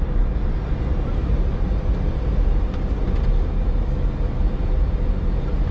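Steady low rumble of an Airbus A310 cockpit with its twin turbofan engines running, a faint steady hum running through it.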